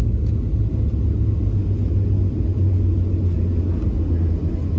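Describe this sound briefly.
Cabin noise of a Boeing 737 on its landing rollout.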